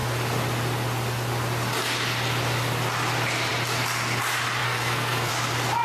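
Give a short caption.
Indoor roller-hockey rink sound cutting in after a brief silence: a steady hiss and low hum of the hall.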